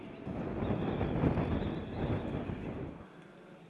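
Wind buffeting the microphone outdoors as a gusty, rushing noise. It cuts off abruptly about three seconds in, leaving quiet room tone.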